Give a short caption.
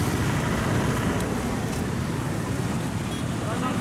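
Steady noise of street traffic.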